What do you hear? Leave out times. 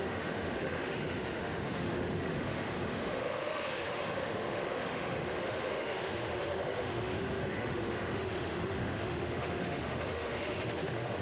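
Double-stack intermodal freight train's well cars rolling past at close range: a loud, steady rush of steel wheel and rail noise.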